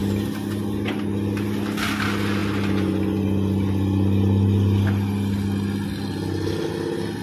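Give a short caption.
Diesel engine of a Komatsu PC200 hydraulic excavator running while loading, its steady note swelling and easing repeatedly as the machine works.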